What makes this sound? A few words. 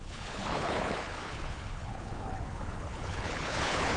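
ocean waves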